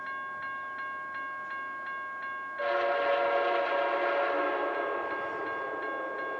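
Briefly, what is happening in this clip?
Grade-crossing warning bell ringing steadily while a Sounder commuter train sounds its air horn in three long blasts, the last one dropping in pitch as the locomotive passes.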